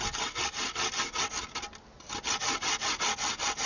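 Coconut being grated by hand on a homemade tin grater, a lard can punched with nail holes, in quick even strokes of about five a second, with a brief pause about two seconds in.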